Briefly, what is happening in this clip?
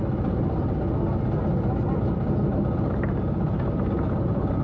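Motorized bangka's engine running steadily at a constant speed, with a dense low drone.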